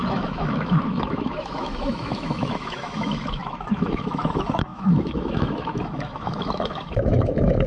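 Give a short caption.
Scuba diver breathing through a regulator underwater.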